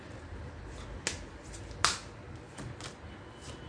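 Tarot cards being handled: a handful of short, sharp card clicks and snaps spread over the few seconds, the loudest about two seconds in.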